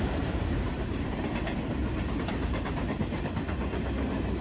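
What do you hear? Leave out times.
Freight train flatcars rolling past.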